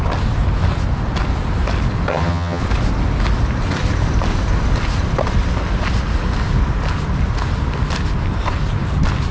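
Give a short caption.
Footsteps on a sidewalk over a steady low street rumble.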